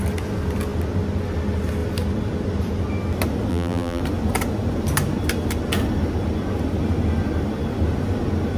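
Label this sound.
background hum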